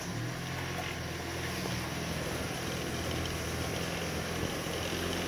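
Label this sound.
boat engine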